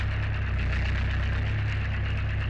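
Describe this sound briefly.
Case 580 backhoe's engine running steadily while its hydraulics work the rebuilt outrigger ram.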